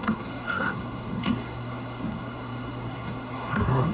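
A few light, sharp clicks, four in all and spaced irregularly, from small metal fly-tying tools being handled at the vise as scissors give way to a whip-finish tool, over a faint steady hum.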